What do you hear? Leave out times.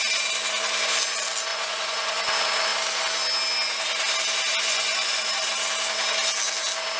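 Table saw running steadily, its spinning blade cutting through pine boards.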